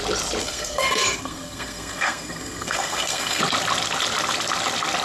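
Thick curry simmering and crackling in an aluminium pot while a wooden spoon stirs it, with one loud knock against the pot about a second in. In the second half, whole potatoes drop from a bowl into the sauce with soft plops and small clicks.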